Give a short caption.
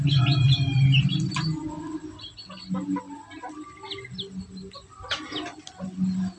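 A mother hen clucking low while her chick peeps in short high cheeps.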